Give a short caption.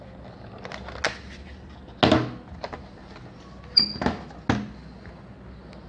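Sharp plastic clicks and knocks from a Toshiba laptop being handled as its battery pack is taken out. There are about ten clicks in irregular groups.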